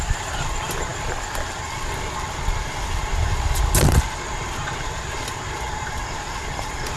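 Mountain bike riding on a trail, heard as a steady low rumble of wind and tyres on the camera microphone with a few small rattling clicks, and one sharp knock about four seconds in.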